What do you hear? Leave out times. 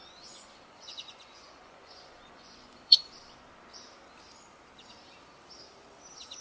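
Birds chirping and calling over a faint steady outdoor background.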